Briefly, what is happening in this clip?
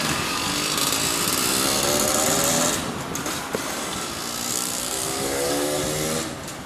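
Steady wind and rolling noise from a mountain bike ridden over paving.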